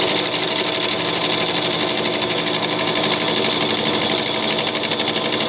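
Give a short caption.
Metal lathe turning a threaded lens part with a positive-rake cutter.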